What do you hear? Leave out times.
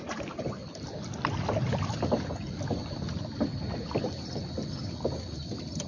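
Water lapping and splashing irregularly against a kayak's hull as the kayak moves along on calm water.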